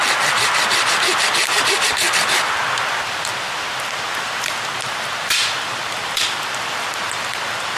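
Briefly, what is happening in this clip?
Steady rush of a river and waterfall, with a wood campfire crackling and giving a few sharp pops.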